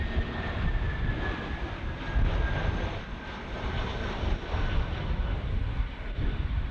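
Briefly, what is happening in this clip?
Jet airliner engines of a landing aircraft: a whine that slowly falls in pitch over a loud, continuous low rumble.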